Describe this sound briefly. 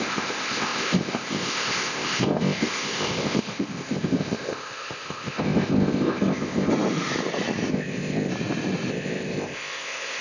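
Vacuum running with a steady loud rush of air.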